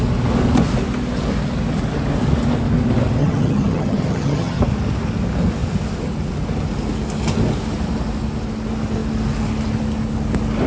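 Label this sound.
boat engine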